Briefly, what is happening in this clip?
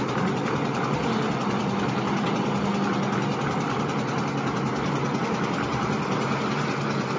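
Portable concrete mixer's engine running steadily while the drum turns.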